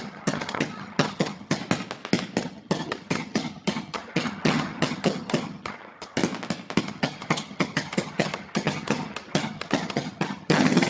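Many fireworks going off across the neighbourhood at once: an uneven, rapid barrage of sharp bangs and pops, several a second. Near the end it changes abruptly into a steady, dense crackling rush.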